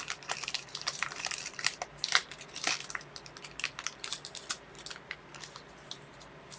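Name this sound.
packaging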